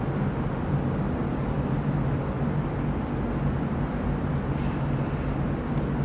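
Steady background hum, then near the end a single sharp metallic click as the Taurus 1911 Officer 9 mm's trigger breaks and the hammer falls under a trigger-pull gauge, at a pull of nearly 7 pounds.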